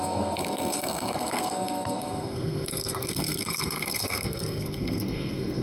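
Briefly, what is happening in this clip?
Thin rasam simmering in a pot with faint bubbling clicks.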